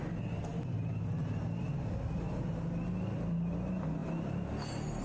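Loud, steady low rumbling drone, with a faint high chirp repeating about twice a second; near the end a brighter hiss comes in.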